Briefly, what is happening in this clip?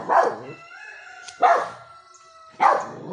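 Small white puppy barking in short bursts, about five barks in two pairs with a single bark between, while play-biting a person's hand.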